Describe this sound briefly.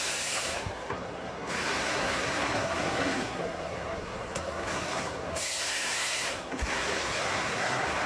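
Ecolog wheeled forest harvester at work, its engine and hydraulics running under load.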